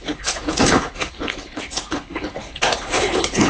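Close-up eating noises: slurping and chewing, with metal spoons clicking against glass soup bowls.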